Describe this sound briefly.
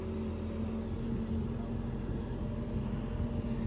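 Digger's engine running steadily at an even pitch while the bucket is lined up for a scoop.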